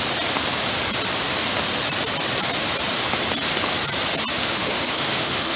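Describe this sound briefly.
Heavy rain falling onto a flooded paved path while floodwater runs across it: an even, steady hiss with no let-up.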